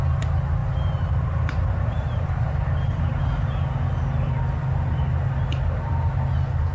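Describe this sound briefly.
Steady low outdoor rumble with faint high chirps and a few sharp clicks scattered through it.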